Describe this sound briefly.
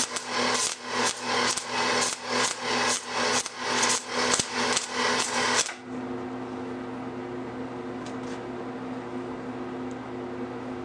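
Wire-feed welder arc crackling and sputtering as a steel nut is welded onto a seat-belt reinforcing plate.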